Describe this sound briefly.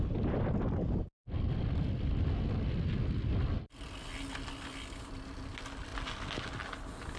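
Wind rumbling on the microphone of a mountain bike being ridden, in short clips that cut off abruptly. The last clip is quieter, with scattered sharp clicks.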